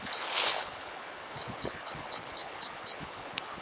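Adept 22 rocket altimeter in the nose cone beeping out a number in short high beeps. There are two beeps, then a pause, then seven evenly spaced beeps at about four a second, the way such altimeters read out the flight's peak altitude. A brief rustle comes near the start and a single click near the end.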